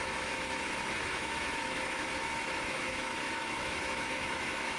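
Knee mill's spindle running with an end mill cutting the teeth of a 17-tooth gear blank on a rotary table: a steady machining noise with a constant whine.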